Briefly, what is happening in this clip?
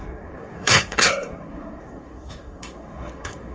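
Eating sounds: small mouth clicks and a short slurp.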